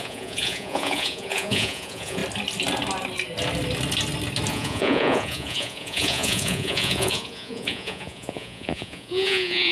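Kitchen tap running water into a sink, fading out about seven and a half seconds in, with a brief louder knock about halfway through.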